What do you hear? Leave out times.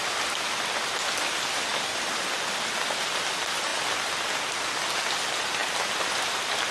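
Light rain falling steadily: an even soft hiss with many scattered, sharper ticks of individual drops.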